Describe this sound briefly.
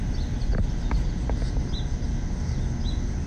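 Outdoor ambience: a steady low rumble with a few short, high bird chirps at intervals and some scattered light clicks.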